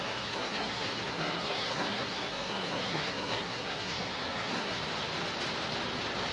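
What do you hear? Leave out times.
Heavy rain falling steadily on a flooded concrete yard and its puddles: an even, unbroken hiss.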